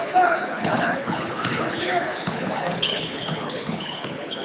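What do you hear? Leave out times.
A basketball being dribbled, with sneakers squeaking on the court and crowd voices echoing through a gym.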